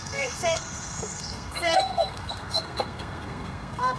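German Shepherd puppy whining in short cries that bend up and down in pitch, with a louder, sharper yelp about two seconds in.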